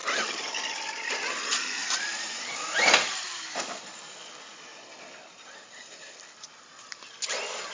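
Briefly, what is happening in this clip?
Traxxas X-Maxx RC monster truck's brushless electric motor whining up and down as it accelerates and slows, with tyres scrubbing and clattering on concrete.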